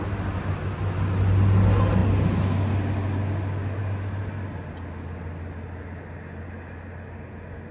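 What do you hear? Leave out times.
A vehicle passing by on the road.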